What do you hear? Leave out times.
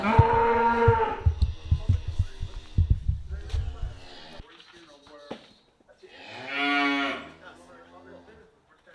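Cattle mooing.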